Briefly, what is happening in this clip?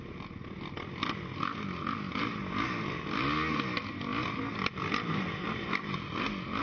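Yamaha ATV engine revving up and easing off as the quad is ridden over a sandy track, heard from the rider's helmet. The engine pitch climbs and falls with the throttle, with scattered knocks and clatter from the bumps.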